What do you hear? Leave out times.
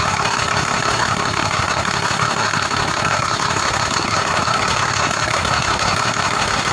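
International DT466 inline-six turbo diesel idling steadily with an even diesel clatter, running again after its high-pressure oil rail o-rings were replaced.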